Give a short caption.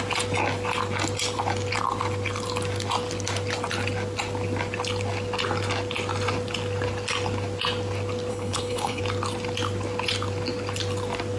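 A person chewing sea snail meat: wet chewing and mouth clicks at an irregular pace, with small smacks between bites.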